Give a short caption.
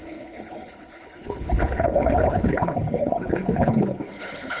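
Scuba diver breathing through a regulator, heard underwater: a short hissing inhale through the demand valve.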